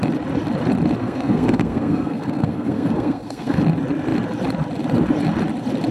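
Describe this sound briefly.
Wind rushing over the microphone of a bike-mounted action camera, with road noise from riding on tarmac at about 15 mph.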